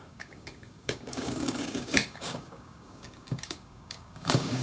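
Scattered clicks and rustles of a boxed collectible figure's cardboard box and plastic packaging being handled and opened by hand, about five sharp clicks spread irregularly with softer shuffling between.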